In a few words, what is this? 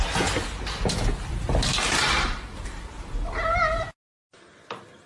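cat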